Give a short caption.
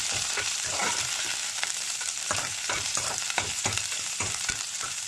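Shallots, green chillies and spices sizzling in hot oil in the metal base of a pressure cooker. A spatula stirs and scrapes against the pan in many quick strokes over the steady frying hiss.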